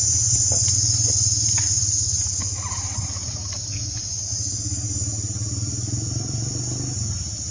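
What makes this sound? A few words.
insects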